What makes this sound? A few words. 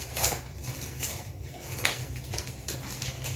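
paper rustling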